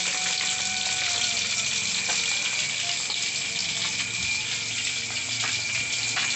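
Whole catfish deep-frying in hot oil in a large aluminium wok: a steady, dense sizzle with a few sharp pops, over a steady low hum.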